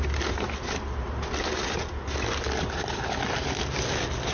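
Crinkling, crackling handling noise with many irregular clicks as a new replacement alternator is handled, over a steady low hum.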